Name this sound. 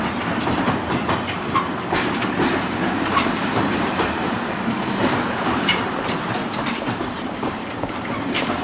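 train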